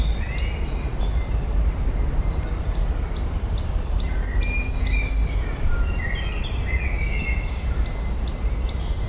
Quaix-en-Chartreuse, France - Quiet wood
Very quiet ambiance in the woods, birds singing and a lot of soothing silence.
30 March 2017, 17:30